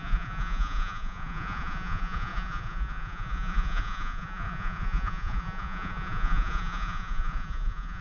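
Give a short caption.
Wind buffeting the microphone of a camera worn by a skier on the way down, with the hiss of skis sliding and turning over spring snow.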